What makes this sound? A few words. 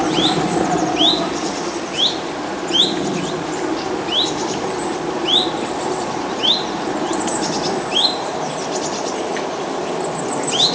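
bird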